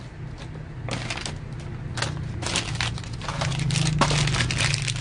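Thin plastic packaging crinkling and rustling in irregular crackles, busiest from about one and a half seconds in, as vacuum-packed rice cakes are handled and pulled apart.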